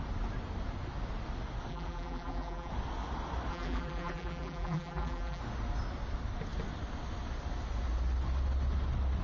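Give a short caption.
Steady low rumble of traffic, with a sleeper train rolling away over the tracks.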